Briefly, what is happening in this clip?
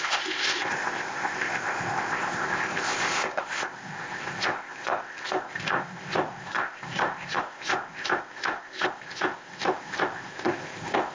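Kitchen knife cutting on a wooden cutting board, slicing cucumber and chopping aged kimchi.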